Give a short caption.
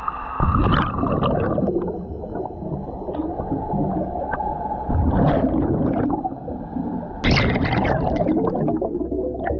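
Scuba diver breathing underwater through a regulator: a whistling hiss on each inhale.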